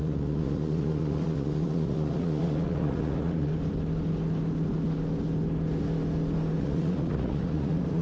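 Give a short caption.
Boat's outboard motor running at a steady speed, an unchanging engine tone over wind and water noise.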